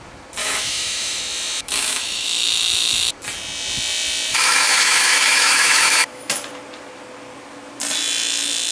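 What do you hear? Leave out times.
TIG welder arc on aluminium, welding a throttle-body adapter flange onto an aluminium intake.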